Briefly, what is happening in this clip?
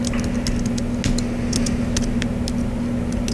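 Typing on a computer keyboard: a run of quick, irregular key clicks.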